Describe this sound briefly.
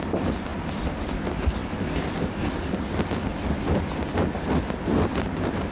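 Whiteboard eraser wiped back and forth across a marker-written whiteboard.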